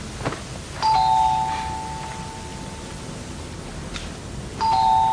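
Two-tone ding-dong doorbell chime rung twice, about four seconds apart; each time a higher note is followed by a lower one, and both ring on and fade.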